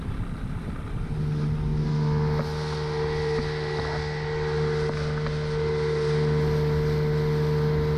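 Sea-Pro 18 outboard motor picking up speed about a second in, then running steadily as the boat goes under way, with wind on the microphone.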